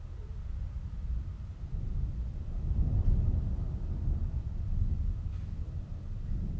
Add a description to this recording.
inside church ... outside approaching thunderstorm ... open lavalier mics on T bar on mini tripod ... background noise ...